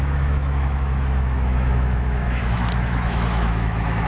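Steady car cabin noise while driving: a constant low engine drone under road and tyre noise.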